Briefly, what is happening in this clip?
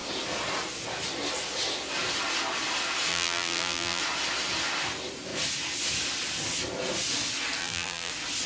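A loud, steady hissing rush of air-like noise.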